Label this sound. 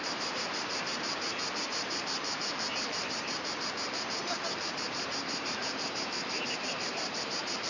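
insects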